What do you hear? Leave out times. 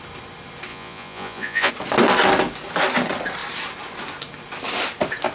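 A sheet of cardboard being handled and slid against the bench.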